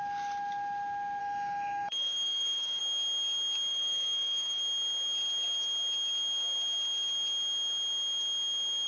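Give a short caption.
Steady electrical whine from the bench power equipment feeding the device.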